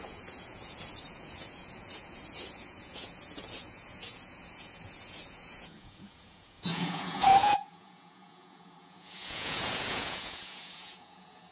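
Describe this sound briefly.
GWR 56xx class 0-6-2 tank steam locomotive standing with steam hissing steadily.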